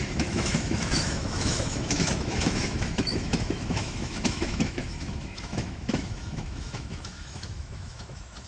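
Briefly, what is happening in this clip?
Pennsylvania Railroad B4a-class 0-6-0 steam switcher No. 643 running by close with a short train of passenger cars.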